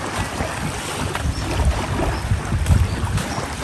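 Wind buffeting the microphone over the soft wash of small waves lapping on a sandy shore, with a stronger gust about three seconds in.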